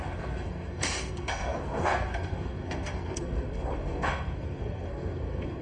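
Hand snips cutting stainless steel sheet: a few sharp metal snips and clinks, the loudest a little over one and a half seconds in, over a steady low background hum.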